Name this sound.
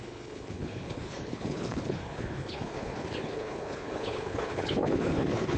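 vehicle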